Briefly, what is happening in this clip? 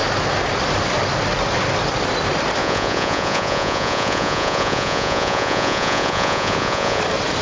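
Steady machinery noise of a bottling line, its conveyors running and carrying crates of bottles.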